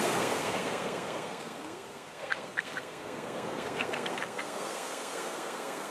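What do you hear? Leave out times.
A flock of gulls squabbling over thrown food, giving clusters of short, squeaky cries over the steady wash of breaking surf.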